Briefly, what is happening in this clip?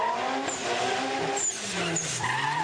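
Toyota Corolla AE86 drift car's engine revving hard while it slides, its tyres skidding and squealing.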